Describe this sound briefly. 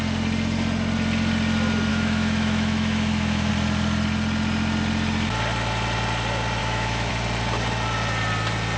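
Kubota compact tractor-loader-backhoe's diesel engine running steadily, its pitch jumping abruptly several times.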